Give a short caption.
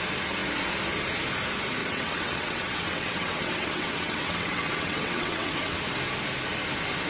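OUYIGANG 1250-type 8K mirror-finish polishing machine running, its row of polishing heads working a stainless steel sheet.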